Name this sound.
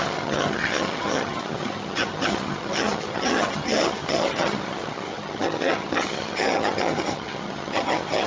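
pencil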